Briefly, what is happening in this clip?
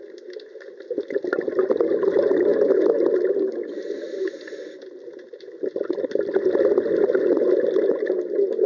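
Scuba diver breathing through a regulator, heard underwater.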